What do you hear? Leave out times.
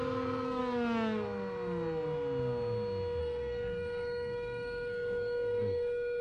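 Router in a router table running at high speed, cutting a rabbet around a plastic speaker adapter ring.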